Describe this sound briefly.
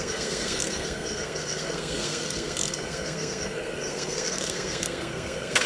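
Small ice-fishing spinning reel being cranked by hand to wind in a hooked fish.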